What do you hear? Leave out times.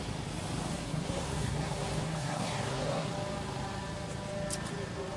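Outdoor background noise with traffic and faint distant voices.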